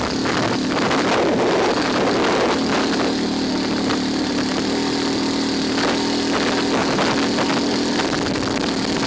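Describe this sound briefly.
Engine of a vehicle towing a sled, running steadily with small shifts in pitch.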